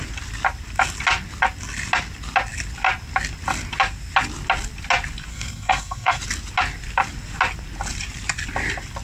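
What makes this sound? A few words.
water buffalo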